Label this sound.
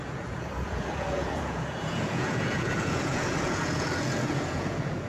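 road vehicle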